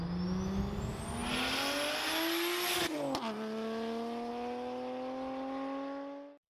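Single-turbo BMW E90 335i's N54 straight-six accelerating hard, its pitch climbing through a gear with a high whine rising alongside. The pitch drops sharply at an upshift about two and a half seconds in and climbs again in the next gear, until the sound cuts off abruptly near the end.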